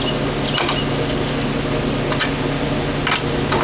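A few separate sharp metal clicks as a terminal screw is tightened down on a wire in an electrical breaker panel, over a steady low hum.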